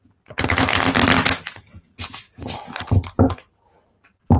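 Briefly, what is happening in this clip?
Two tarot decks shuffled together.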